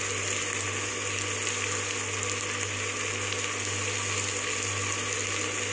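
Vegetables frying in oil in a clay pot, a steady even sizzle, with a steady low hum underneath.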